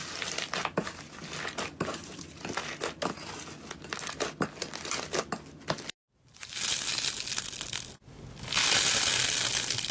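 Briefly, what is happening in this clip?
Hands pressing, squeezing and stretching slime: long runs of small crackling pops and clicks.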